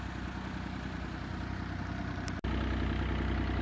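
Diesel engines of compact excavators running steadily at idle. About two and a half seconds in, the sound drops out for an instant and comes back louder.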